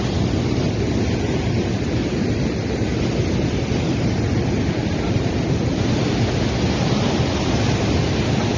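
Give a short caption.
Cyclone-driven storm surf crashing and churning onto a sandy beach, a steady loud rush heaviest in the low range, with wind buffeting the microphone.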